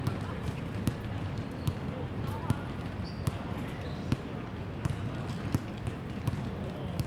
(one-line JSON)
{"title": "垂葉榕道, National Taiwan University - Chirp and Basketball Sound", "date": "2016-03-04 15:47:00", "description": "Chirp and Basketball Sound, Bicycle sound\nZoom H2n MS+XY", "latitude": "25.02", "longitude": "121.54", "altitude": "12", "timezone": "Asia/Taipei"}